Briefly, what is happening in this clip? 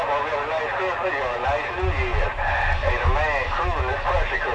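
Garbled CB radio voices, several stations talking over one another, under a continuous hiss of static and a low pulsing rumble.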